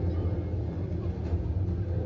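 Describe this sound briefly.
Loud, deep, steady bass rumble from the circus show's sound system during an acrobatic act.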